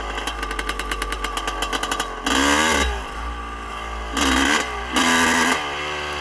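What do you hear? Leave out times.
Freshly rebuilt two-stroke dirt bike engine on its break-in ride, heard from an on-board camera.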